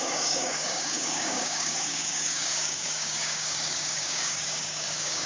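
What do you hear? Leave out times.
Hot-water pressure washer jet (2000 PSI at 5 GPM) hissing as it blasts the truck's tyres and wheels, over a steady machine hum.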